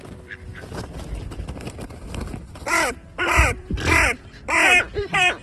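Hooded crows cawing: a run of about six loud, harsh caws starting about halfway through, coming in quick succession.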